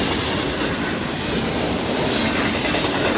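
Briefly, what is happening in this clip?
Double-stack intermodal freight train passing close by at speed.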